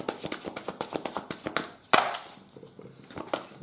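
A deck of oracle cards being shuffled and handled by hand: a rapid run of light card clicks, then a single louder tap about two seconds in, followed by a few softer clicks.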